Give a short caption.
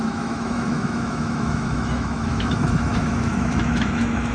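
CASE CX130D tracked excavator's diesel engine running steadily while the machine slews and works its boom.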